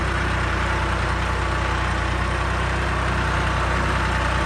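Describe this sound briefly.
John Deere 5310 tractor's three-cylinder diesel engine running steadily under load as it pulls a mounted plough through the soil.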